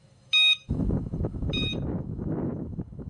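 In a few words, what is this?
alarm receiver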